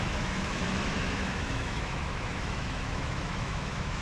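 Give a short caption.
City traffic heard from a moving bicycle.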